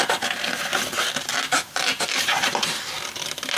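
Sheets of printed craft paper rustling and crinkling as they are lifted, flipped and shifted on a desk, with irregular scratchy swishes and small clicks.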